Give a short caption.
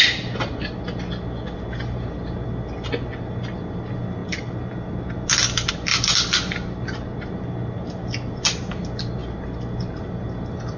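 Cooked snow crab leg shells being cracked and snapped by hand and teeth.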